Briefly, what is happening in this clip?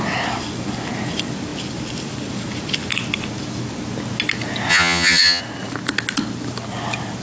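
Small plastic building pieces clicking as they are handled and pressed together.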